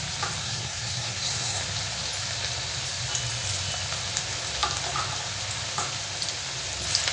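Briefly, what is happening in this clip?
Besan-battered okra pakoras deep-frying in hot oil in a kadhai: a steady sizzle with scattered small pops and crackles.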